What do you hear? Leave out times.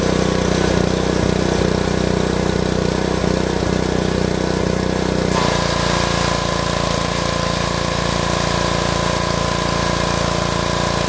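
A 2600 psi gas pressure washer's engine runs steadily, blasting a water jet.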